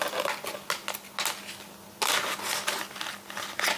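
Thin plastic bag crinkling and rustling in the hands as a model kit's clear glazing sprue is drawn out of it, with several sharp clicks of hard plastic; the longest crinkle comes about two seconds in.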